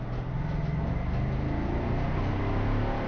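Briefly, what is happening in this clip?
The big V10 gasoline engine of a Class A motorhome pulling away and accelerating, heard from inside the cab.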